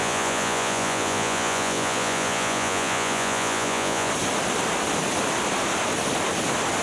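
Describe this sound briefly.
Steady wind rush buffeting a motorcycle-mounted camera's microphone while riding at speed, an even hiss with no distinct engine note.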